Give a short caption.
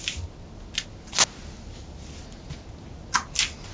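Thin plastic sheet and double-sided tape being handled and pressed down on a tabletop: a few short crackles and clicks.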